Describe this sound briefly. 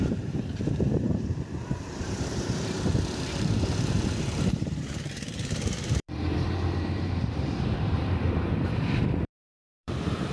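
Road vehicle on the move.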